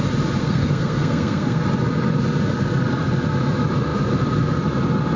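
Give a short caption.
Ribeye steak sizzling loudly as it sears under a steak press on GrillGrate panels over the direct-sear fire of a pellet grill at about 600 degrees, over a steady low rumble.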